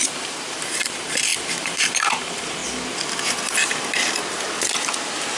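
Dynamic microphone's body and parts being handled and fitted back together: a series of short clicks and scrapes, busiest about two seconds in.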